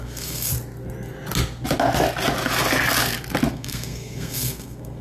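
Packaging crinkling and rustling in a few bursts over a couple of seconds, with some sharp clicks.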